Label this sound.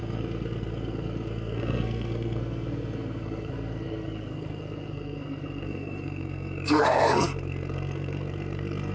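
tractor engine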